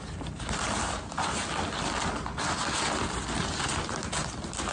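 Oxford-cloth travel organizer bags being handled and unfolded: irregular fabric rustling and crinkling with a few soft taps, the sharpest about four seconds in.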